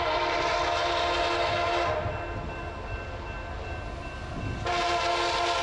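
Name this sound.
train horn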